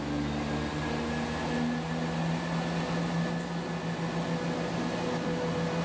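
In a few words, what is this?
diesel train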